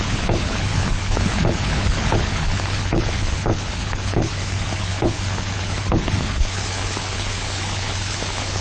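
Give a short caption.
Sharp knocking on a hard surface, used as a sound stimulus to show that the isolated dog's head reacts to noise.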